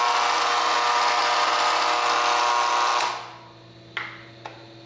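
Electric gate motor whining steadily while the gate swings open, then cutting out about three seconds in, leaving a faint hum and a few light clicks.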